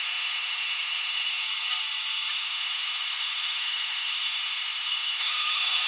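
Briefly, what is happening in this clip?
Vertical milling machine with an end mill cutting a groove in an aluminium fixture plate, a steady high-pitched cutting sound.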